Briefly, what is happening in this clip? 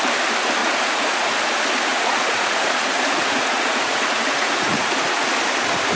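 Steady rushing water, an even hiss with no let-up.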